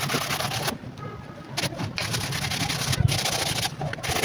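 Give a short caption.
Hand tools picking and scraping crumbled old rubber sole off a leather sandal.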